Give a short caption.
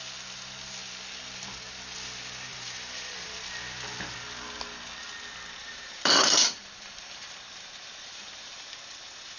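Omelet egg mixture sizzling steadily in a frying pan over a gas flame.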